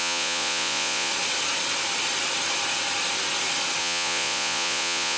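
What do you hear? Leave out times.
Band sawmill blade cutting lengthwise through a partly rotten teak log.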